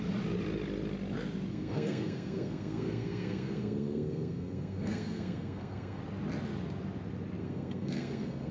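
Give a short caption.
Car engines running and revving, their pitch rising and falling, with several engines overlapping.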